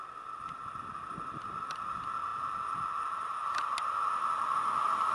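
Approaching electric passenger train hauled by a Škoda class 380 locomotive, growing steadily louder, with a steady high whine and a few faint clicks.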